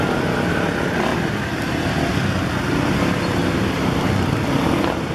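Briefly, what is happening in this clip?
Several dirt bike and quad ATV engines running as they ride slowly past, a steady mix of engine noise.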